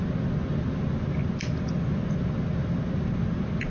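Marker writing on a whiteboard, with two brief high squeaks of the tip about two seconds apart over a steady low room hum.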